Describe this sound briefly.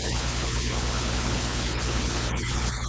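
Steady static hiss with a low electrical mains hum underneath. No distinct knife strokes stand out.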